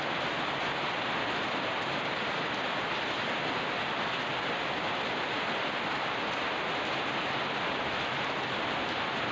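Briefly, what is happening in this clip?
Steady rain falling on wet surfaces.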